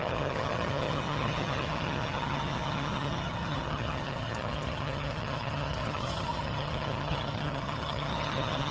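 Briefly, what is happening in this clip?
Volvo VNL semi truck's D12 12.1-litre inline-six turbo diesel running, its level swelling and easing off a few times.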